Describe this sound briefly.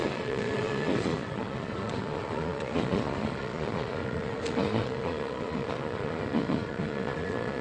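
Running noise of a JR 719 series electric multiple unit heard from inside the car, with a motor whine climbing slowly in pitch as the train gathers speed.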